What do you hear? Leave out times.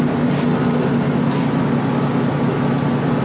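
Bus engine and cabin noise as the bus drives along: a steady low drone, with a few short sharp rattles and clicks.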